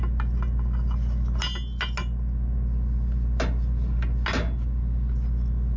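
Pieces of teak trim being handled and set down among tools: a few light wooden knocks and clicks, with a sharp metallic clink a little over a second in, over a steady low hum.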